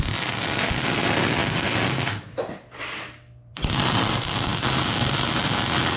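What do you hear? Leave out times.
MIG welding arc crackling in three bursts.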